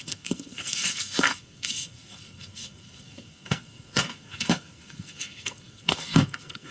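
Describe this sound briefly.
CD box set and its paper booklet being handled.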